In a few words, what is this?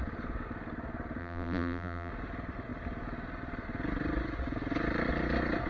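dirt bike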